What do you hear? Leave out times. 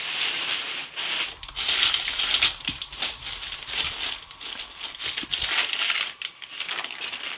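Plastic tarpaulin and sheeting crinkling and rustling in irregular bursts as hands pull and fold it back.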